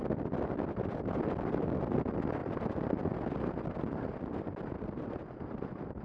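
Steady rush of wind over the microphone of a camera on a moving motorcycle at road speed, a little louder around the middle and easing near the end.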